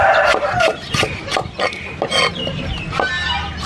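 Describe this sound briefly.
Cleaver slicing lemongrass stalks on a wooden chopping board.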